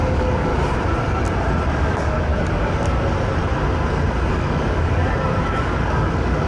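Steady low rumble of a MARTA heavy-rail car heard from inside the car, with a few faint clicks.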